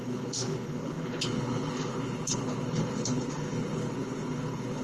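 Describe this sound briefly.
Gunshots echoing in an indoor range.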